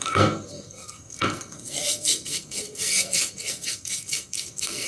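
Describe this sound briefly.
Wooden boards knocking as they are handled and set down on a plywood base.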